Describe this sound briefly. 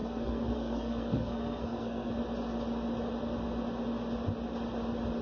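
Steady hum of a running appliance motor, with one constant low tone under an even noise.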